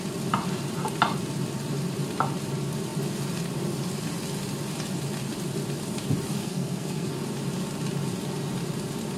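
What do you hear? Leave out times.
Fried bitter melon and egg sizzling steadily in a frying pan.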